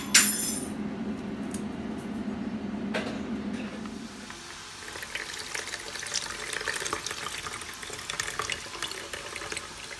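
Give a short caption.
Kitchen work at a steel sink and stove.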